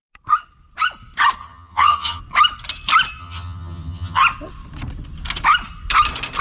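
Dogs barking repeatedly in short, high-pitched yaps, one or two a second, with a brief pause near the middle.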